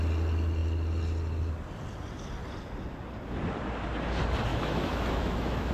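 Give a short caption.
Atlantic Ocean surf.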